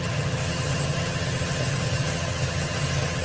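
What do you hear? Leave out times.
Pneumatic (compressed-air-driven) explosion-proof vacuum unit running with a steady low drone.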